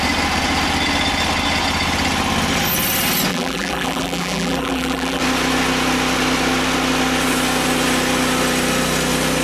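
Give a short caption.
Norwood HD36 portable band sawmill's engine idling steadily.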